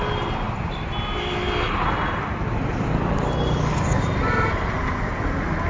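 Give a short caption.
Congested road traffic: a steady rumble of engines and tyres.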